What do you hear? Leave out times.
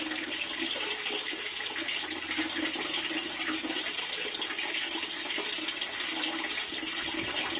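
Water splashing and trickling steadily into a small garden koi pond, an even rushing sound with a fine crackle throughout.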